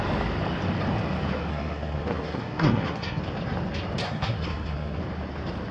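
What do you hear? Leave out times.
Caterpillar C12 six-cylinder diesel engine of a dump truck running steadily with a low rumble.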